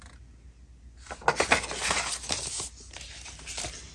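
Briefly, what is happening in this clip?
Paper rustling and crinkling as a folded paper lyric sheet is unfolded and handled, in several spells with short pauses between.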